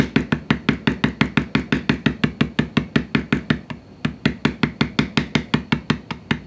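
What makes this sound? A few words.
leather stamping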